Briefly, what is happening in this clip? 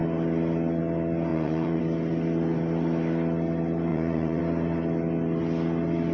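New Holland T7.210 tractor's six-cylinder diesel running at a steady raised speed, driving a New Holland big baler that runs empty.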